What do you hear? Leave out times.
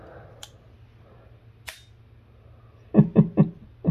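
Stiletto switchblade knife handled on a wooden tabletop. Two sharp clicks come first.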